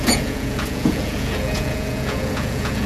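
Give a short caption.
Flatbed tow truck's engine running steadily. A few sharp knocks sound over it.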